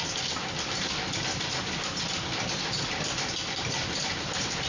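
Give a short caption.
Belt-driven antique lathe and overhead line shaft running, with flat leather belts and gears making a steady, dense, rapid clatter.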